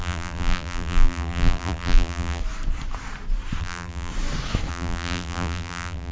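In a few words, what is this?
whiteboard eraser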